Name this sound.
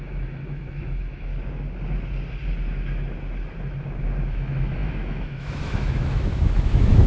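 ocean waves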